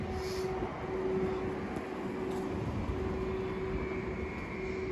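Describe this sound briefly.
Road traffic noise with a steady machine hum that holds one pitch throughout.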